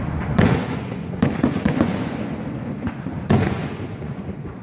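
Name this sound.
fireworks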